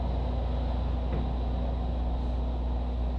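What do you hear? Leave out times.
Steady low hum with a constant hiss of background noise, unchanging throughout, with no distinct events.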